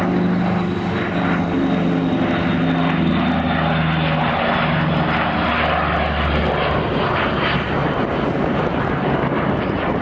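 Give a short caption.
Lockheed P-2V Neptune air tanker's propeller engines running as it flies past, the engine pitch falling as it goes by.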